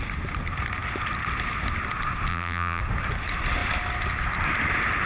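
Rushing hiss of riding gear sliding over snow, swelling near the end, over a low rumble of wind buffeting the microphone.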